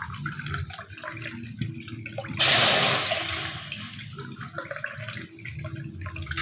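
Water poured from a steel cup into a wide metal kadai, splashing onto the bottom of the pan. A first pour starts about two and a half seconds in and tails off; a second pour comes near the end.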